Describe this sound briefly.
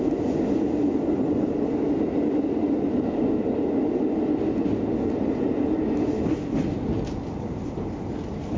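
KiHa 40 diesel railcar running along the line, heard from inside the carriage: a steady drone of the engine and rumble of wheels on the rails.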